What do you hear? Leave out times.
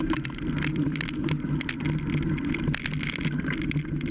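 Mountain bike descending a rough woodland dirt trail: a constant clatter and rattle of the bike over roots and bumps, with tyre noise and wind rumble on the microphone.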